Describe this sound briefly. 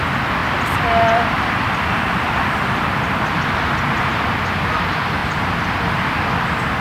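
Steady hiss of distant road traffic.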